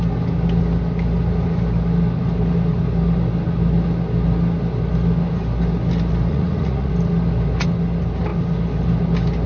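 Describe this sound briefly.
Steady machine hum, like a fan or air-conditioning unit running, with a few faint clicks.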